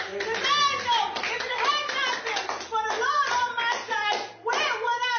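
Repeated hand claps in a quick run, mixed with a woman's loud, excited voice at the microphone.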